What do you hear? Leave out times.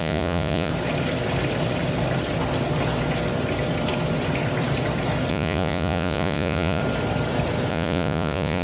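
Aquarium water pouring and trickling steadily, as from a running filter, with a steady electric hum underneath.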